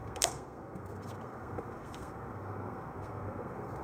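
A single sharp click about half a second in: an aluminium soda can's pull tab snapped open. After it there is only faint background noise.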